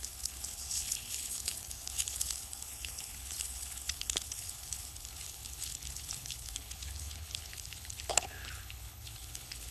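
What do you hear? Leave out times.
Wood fire crackling in a wood-burning stove.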